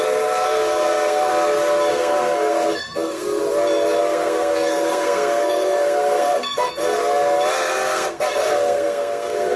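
Steam whistle of 2-10-0 Decapod #90 blowing long and loud as a chord of several steady notes, broken by three brief gaps, about two and a half, six and a half and eight seconds in.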